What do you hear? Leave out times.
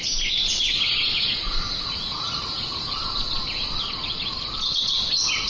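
Outdoor tropical ambience of insects.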